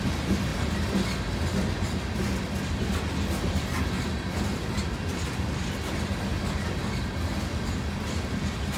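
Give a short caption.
Loaded stone hopper cars of a freight train rolling past: a steady low rumble of steel wheels on rail, with the wheels clicking over rail joints now and then.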